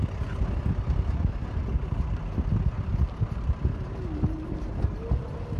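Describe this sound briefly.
Mahindra Bolero Camper pickup driving over a rough, rocky dirt road: a heavy steady rumble from the engine and tyres, broken by frequent knocks and jolts as the vehicle bounces on stones.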